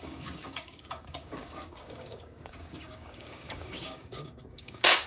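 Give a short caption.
Light metallic clicks and rubbing as the bare cast-iron big-block and its lifting chain are handled.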